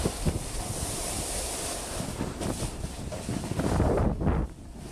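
Wind rushing over the microphone of a camera carried by a snowboarder on the move, mixed with the hiss of the snowboard sliding over snow. A few louder gusts of buffeting come about four seconds in.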